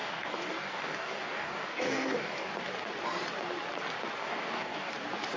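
Steady rain falling on forest leaves, with sharp, louder drips landing close by every second or so.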